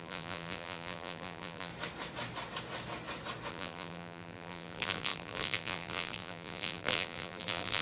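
Plastic bag of shredded cheese shaken over a bowl: a faint, fast, even rustle as the cheese is tapped out, then louder, irregular crinkling of the plastic bag from about four and a half seconds in.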